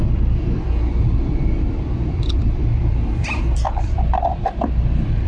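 A steady low rumble, with a quick cluster of sharp plastic clicks and knocks about three to four and a half seconds in as the lid is fitted onto a motor's plastic terminal box.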